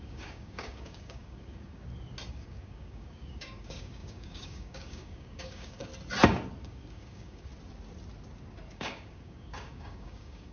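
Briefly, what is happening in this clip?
Iron fire shovel scraping on the hearth floor and knocking as embers are scooped and heaped around a clay pipkin: a string of scrapes and clinks.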